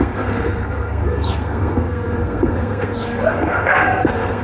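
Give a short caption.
Honeybees buzzing steadily while they forage on fruit-tree blossoms.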